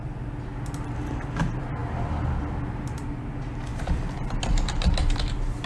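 Typing on a computer keyboard: a few scattered clicks, then a quick run of keystrokes about four seconds in, over a low steady hum.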